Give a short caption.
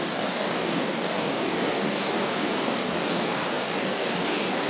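Steady rush of a swollen, muddy river in flood pouring over rapids.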